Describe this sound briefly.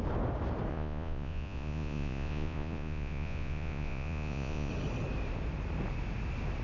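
Strong wind buffeting the microphone: a steady, loud rumble and rush.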